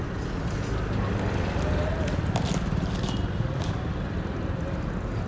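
Busy city street traffic: a steady din of engines, with a few short, sharp high sounds about two and a half and four seconds in.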